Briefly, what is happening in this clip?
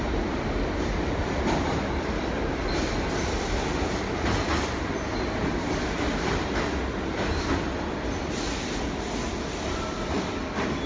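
R46 New York City subway train pulling into an underground station: a loud rumble of steel wheels on rail with sharp clicks over the rail joints.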